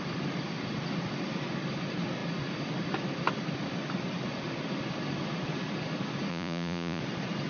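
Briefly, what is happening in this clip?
Steady hum inside a Boeing 747-400 cockpit as the airliner taxis slowly in to the gate, its engines and air systems running. A few faint clicks sound over it.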